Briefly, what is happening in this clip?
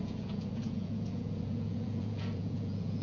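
Steady low hum of an ADP-class diesel railcar standing idle, heard from inside the carriage.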